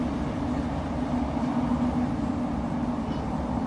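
Interior running noise of a Class 156 diesel multiple unit moving at speed: a steady drone with a low hum from its underfloor Cummins diesel engine over the rumble of the wheels on the rails.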